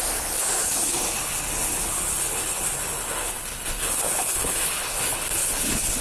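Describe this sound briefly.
Hose-fed steam iron pressing kurta seams, giving off short bursts of steam hiss.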